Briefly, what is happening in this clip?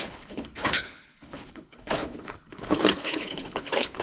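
Stones and rubble being shifted and dropped by hand: many irregular knocks, clatters and scrapes with no steady rhythm.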